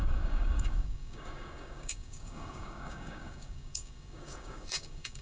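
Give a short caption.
Heavy-duty side cutters snipping a small plastic part, with sharp clicks as the jaws cut through.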